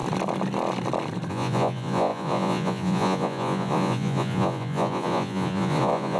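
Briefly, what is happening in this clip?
Lightning Audio subwoofer playing in free air, overdriven by a Hifonics BRZ 1700.1 amplifier far beyond its 300 W rating, giving loud, harsh, distorted buzzing bass with rapid crackling.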